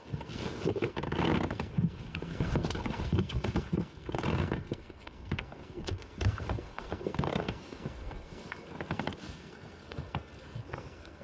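Choppy sea water splashing and slapping against the rubber tube of an inflatable boat in irregular surges, with sharp knocks among them.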